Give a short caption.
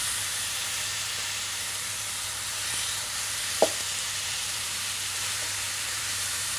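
Marinated fish pieces sizzling in oil in a hot stone-coated frying pan, the sizzle growing stronger in steps as more pieces go in. A few light clicks of a metal spoon against the pan.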